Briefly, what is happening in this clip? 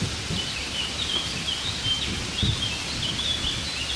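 Steady hiss of rain falling.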